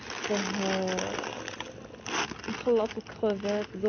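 Thin plastic food packaging crinkling as bags of frozen rice are handled, with a sharp rustle about halfway. A woman's voice speaks in short bursts.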